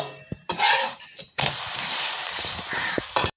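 Stuffed aloo paratha sizzling in oil on a hot tawa as a spatula presses it, after a few light clinks of spoon or spatula on the pan. The sizzle starts suddenly about halfway through and cuts off just before the end.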